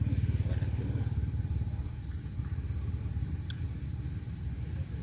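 A small engine, like a motorcycle's, running steadily with a fast, low pulse, easing off a little about two seconds in.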